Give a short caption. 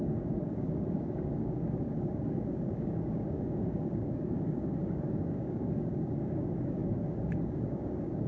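Steady cabin noise of a jet airliner in cruise: a constant drone of engine and airflow, heard from a window seat.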